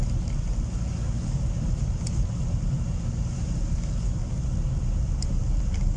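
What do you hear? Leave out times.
Car driving slowly on a concrete road, heard from inside the cabin: a steady low rumble of engine and tyre noise, with a few faint clicks.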